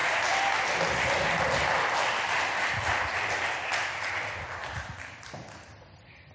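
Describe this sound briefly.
A church congregation applauding.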